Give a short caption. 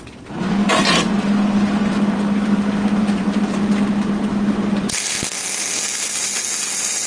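MIG welder butt-welding the sleeved joint of a steel tube drop axle.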